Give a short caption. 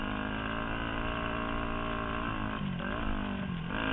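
The four-stroke single-cylinder engine of a 2002 Yamaha YZ250F dirt bike, heard from the rider's helmet camera, revving up and down through the gears while riding a dirt trail.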